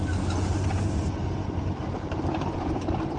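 Kubota KX91-3 mini excavator's diesel engine running steadily, with a few light clicks over the top.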